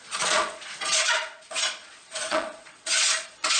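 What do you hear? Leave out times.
Metal trowel scraping across a wall in quick repeated strokes, spreading and smoothing a fresh coat of plaster or filler, with a faint metallic ring on each stroke.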